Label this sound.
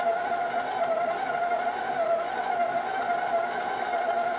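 stand mixer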